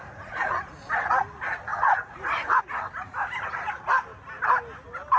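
Many American Pit Bull Terriers barking and yipping together, short sharp barks overlapping in a quick, irregular run of several a second.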